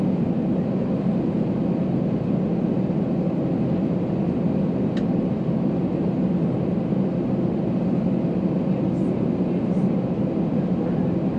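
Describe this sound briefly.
Inside the cabin of an Airbus A320-214, its CFM56 turbofan engines running at taxi thrust.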